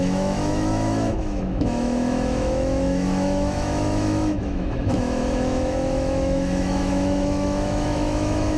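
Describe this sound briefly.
Rally car engine heard from inside the cabin, accelerating hard through the gears: the pitch climbs, drops back at each upshift and climbs again.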